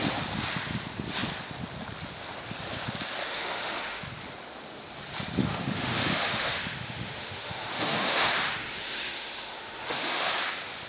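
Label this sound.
sea waves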